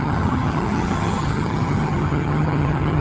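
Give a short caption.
New Flyer XD40 diesel city bus heard from inside the cabin while under way: the engine's note rises and falls as the bus pulls away and shifts gears, over steady road noise.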